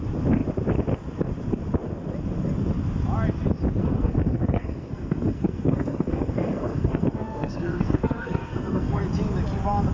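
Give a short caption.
Loud wind buffeting on the microphone of a camera riding on a track bike at about 27 mph.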